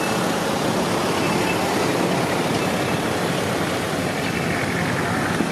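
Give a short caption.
A steady motor-vehicle rumble.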